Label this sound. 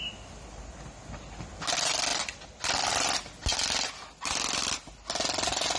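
gel blaster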